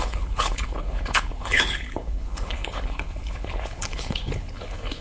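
Close-miked eating: a person chewing food, with small irregular clicks and taps of chopsticks and a fork on dishes, over a low steady hum.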